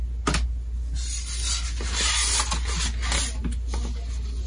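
Long wig hair rustling softly as the wig is handled and settled onto a foam mannequin head, with a few light knocks and clicks.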